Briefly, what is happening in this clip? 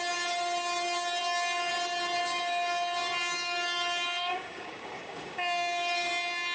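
Indian Railways WAP-4 electric locomotive's horn sounding three long blasts.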